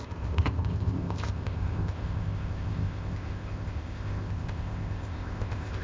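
A motor vehicle's engine running with a steady low hum, with a few light clicks and one sharper click near the end.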